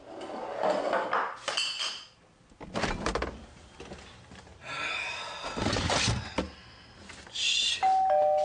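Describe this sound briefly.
Empty glass beer bottles clinking against each other and clattering as they are gathered up and dropped into a trash can, with a few dull thunks.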